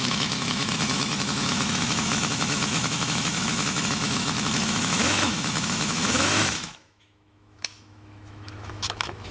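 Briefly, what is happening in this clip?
Miniature scale-model Ford 300 inline-six gasoline engine running.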